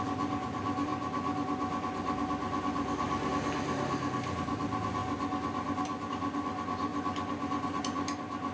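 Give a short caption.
A motor or engine running steadily at a constant speed.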